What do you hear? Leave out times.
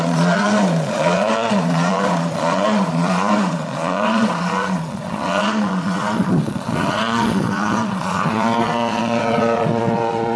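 Radio-controlled aerobatic model airplane's engine and propeller.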